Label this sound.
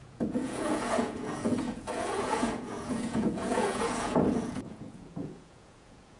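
hand plane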